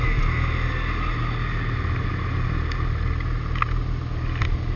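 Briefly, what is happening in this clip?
Snowmobile engines running at low speed and idling: a steady low drone.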